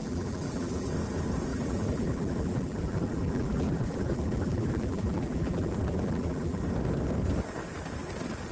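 Low rumble of an aircraft in flight mixed with wind noise, growing louder through the middle and dropping off suddenly near the end.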